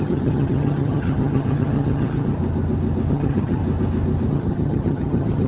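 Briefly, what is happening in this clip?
Steady low hum and rumble of an old electric train, heard from inside the passenger car.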